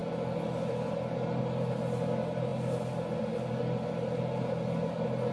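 Wall-mounted hotel hair dryer running steadily, a continuous even hum and blowing noise.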